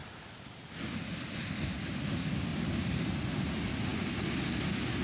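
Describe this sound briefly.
Ocean surf breaking and washing up a sandy beach.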